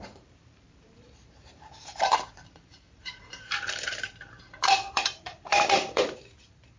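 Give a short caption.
Small slime decorations and foam beads being handled and dropped into a glass bowl of slime: scattered clicks, rattles and rustles.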